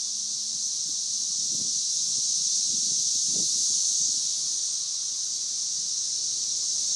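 A dense chorus of 13-year periodical cicadas: a loud, steady, high-pitched drone that never lets up.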